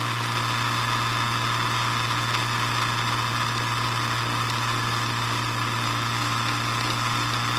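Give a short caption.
Motor vehicle engine running at a steady cruise while driving on an asphalt road, an even drone with tyre and wind noise.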